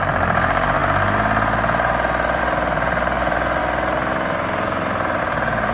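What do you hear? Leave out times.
Timberjack 225 skidder's diesel engine idling steadily.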